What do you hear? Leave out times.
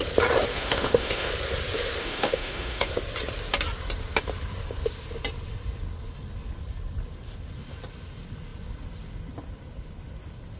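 Food frying in hot oil in a pan.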